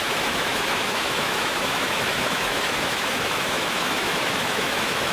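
Small stream cascading over rocks: steady, even running water.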